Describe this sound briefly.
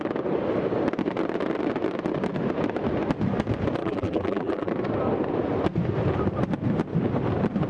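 Aerial fireworks shells bursting in a dense, continuous barrage: rapid overlapping bangs and crackling with no pause, loud throughout.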